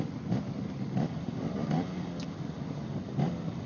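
Trials motorcycle engine running at low revs, with about five short throttle blips as it works over rocks.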